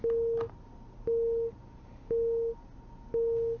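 Telephone busy signal: a steady beep repeating about once a second, half a second on and half a second off, four beeps in all, each starting with a faint click.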